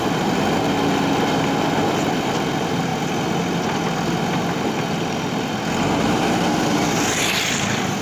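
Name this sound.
backhoe loader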